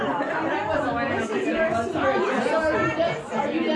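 Several people talking at once: overlapping conversation.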